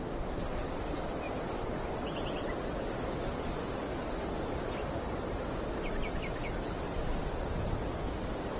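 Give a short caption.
Open-field outdoor ambience: a steady rush of wind.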